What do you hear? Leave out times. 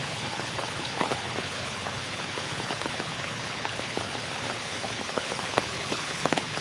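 Steady rain falling on foliage.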